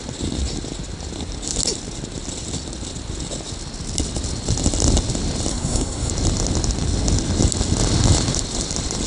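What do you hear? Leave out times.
Bicycle rattling and clicking as it rides over the road, picked up by a handlebar-mounted camera: a steady hiss with scattered sharp knocks.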